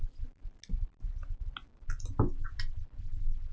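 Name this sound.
card pack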